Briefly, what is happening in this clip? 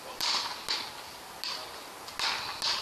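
Wooden beach-racket paddles hitting a ball back and forth in a rally.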